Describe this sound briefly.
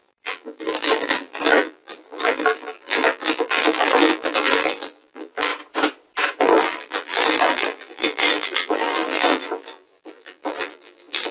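Corded angle grinder with a cut-off disc cutting through the steel of a scissor car jack, its whine sagging and recovering in pitch as the disc bites under load.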